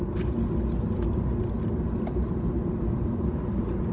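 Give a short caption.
Cabin noise of a Boeing 737-800 taxiing: a steady low rumble from its idling jet engines and the airframe rolling.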